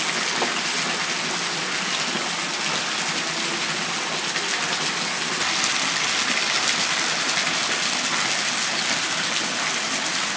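Thin streams of water falling from spouts into a stone pool, a steady splashing wash.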